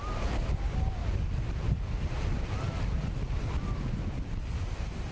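Whitewater river rapids rushing, a steady dense noise of churning water as a raft goes through.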